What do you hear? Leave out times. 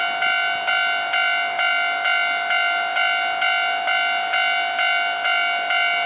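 Japanese level-crossing warning bell ringing in quick, even strokes.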